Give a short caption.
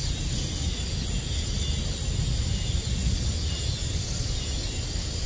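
Summer-night insect chorus dominated by crickets trilling steadily, over a constant low rumble.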